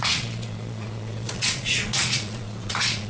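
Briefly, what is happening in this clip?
A kitten batting a crinkly clear plastic toy around a wooden floor: about a dozen short, irregular crinkles and taps over a steady low hum.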